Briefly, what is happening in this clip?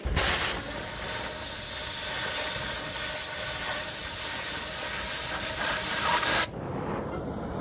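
Oxy-acetylene cutting torch cutting rectangular steel tubing: a steady hissing flame with a whistling tone at times and a few sharp pops.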